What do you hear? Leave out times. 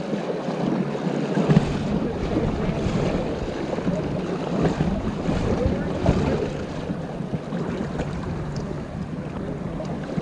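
Fast river current rushing and splashing steadily around the wading angler, with some wind buffeting the microphone.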